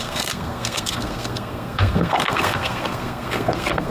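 Paper backing and transfer tape of a vinyl decal crackling and crinkling as the sheet is lifted and handled against the wall, in three short spells, with a soft bump about two seconds in.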